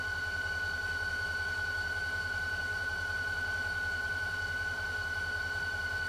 Rijeka, Locomotive, waiting and noiseing
10m from 100tons locomotive
Primorsko-Goranska županija, Hrvatska